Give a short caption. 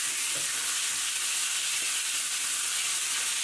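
Diced chicken frying in hot olive oil in a skillet, a steady high sizzle.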